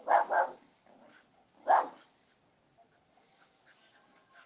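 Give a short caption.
West Highland White Terrier barking.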